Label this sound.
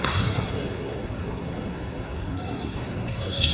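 shoe squeaks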